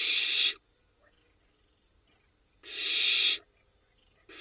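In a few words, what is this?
barn owl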